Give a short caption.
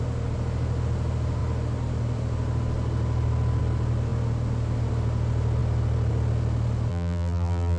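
2009 New Flyer D40LFR transit bus heard from inside the cabin, running steadily with the low drone of its Cummins ISL six-cylinder diesel and a thin, steady whine from its MAN drive axle.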